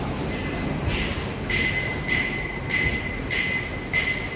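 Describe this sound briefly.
Heavy-duty lathe cutting a large cast workpiece.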